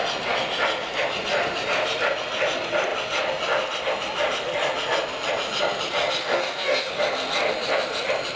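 Model steam locomotives running on the layout, giving off an even, rhythmic chuffing with hiss, a few beats a second.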